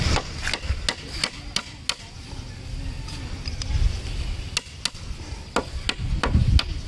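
A loud thump just after the start, then metal pliers clicking sharply against the bamboo frame and net edge in two quick runs of about three clicks a second.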